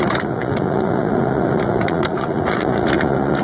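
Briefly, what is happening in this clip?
Crinkling and crackling of a laminated MRE ration pouch as it is handled, torn open and tipped out, with many sharp clicks throughout. The small hard cookies inside rattle out onto a foam tray.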